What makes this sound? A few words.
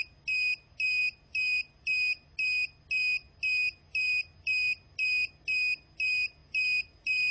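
buzzer alarm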